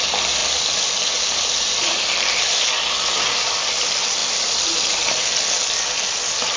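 Masala frying in a pan, a steady sizzle throughout, stirred with a wooden spatula.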